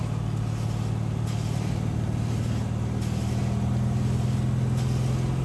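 1968 Chevrolet Chevelle's engine running steadily as the car drives off, swelling slightly about four seconds in before easing back.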